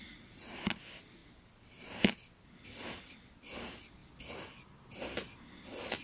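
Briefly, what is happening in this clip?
Kitchen knife slicing through kinetic sand.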